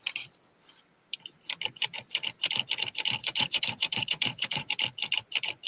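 Plastic clicking of a Groot Happy Meal toy's push-button action mechanism as it is worked: a few scattered clicks, then a quick, even run of clicks, several a second, from about one and a half seconds in.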